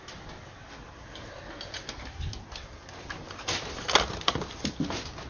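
Scattered soft clicks, knocks and rustles of a handheld phone being moved and handled, with a cluster of louder knocks about four seconds in.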